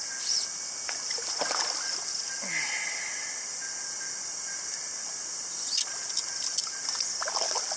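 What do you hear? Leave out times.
A small jungle perch splashing and thrashing at the surface while it is played on a fly line, in several short splashes. Behind it runs a steady high drone of jungle insects.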